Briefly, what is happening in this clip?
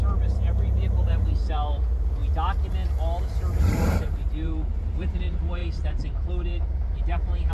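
Custom 1976 Ford Bronco's 351 Windsor V8 running as the truck drives around, heard from outside the vehicle, with a deep steady rumble.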